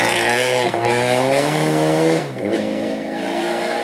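Subaru Impreza WRX STI rally car's turbocharged flat-four engine accelerating past on a snowy stage. The revs climb, drop sharply about two and a half seconds in at a gear change or lift, then the engine pulls on steadily as the car drives away.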